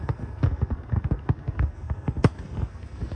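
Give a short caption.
Large fireworks display: a dense, irregular run of bangs and cracks from many aerial shells bursting in quick succession over a steady low rumble.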